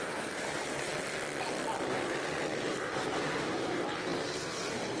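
Engines of a pack of dirt bikes racing on a motocross track, blending into one steady drone.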